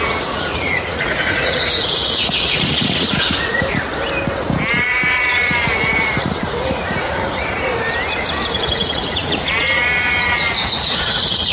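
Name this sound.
sheep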